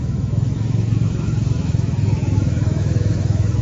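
A motor vehicle's engine running with a low, steady rumble, a little louder from about half a second in.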